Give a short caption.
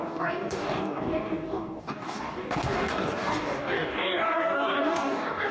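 Voices talking in a large echoing sports hall, with a few sharp knocks of a cricket ball landing.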